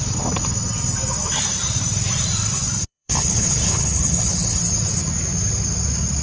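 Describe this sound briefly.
Steady high-pitched insect drone.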